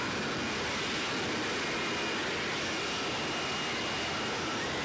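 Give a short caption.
F-35B jet in a vertical-landing hover.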